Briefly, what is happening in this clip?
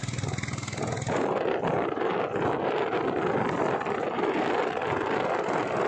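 Steady noise of a vehicle being driven along a road, with wind buffeting the microphone.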